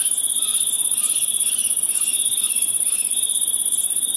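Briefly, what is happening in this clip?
A steady, high-pitched chorus of insects shrilling without a break.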